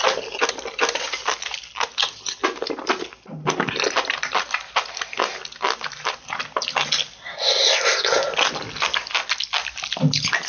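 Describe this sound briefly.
Close-miked chewing of sea grapes: the small seaweed beads pop and crunch between the teeth in rapid, wet crackles.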